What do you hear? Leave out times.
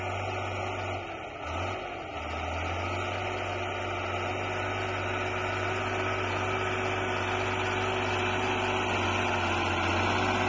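Ursus tractor's diesel engine running steadily under load while pulling a seed drill and cultivator, growing louder as the tractor comes closer.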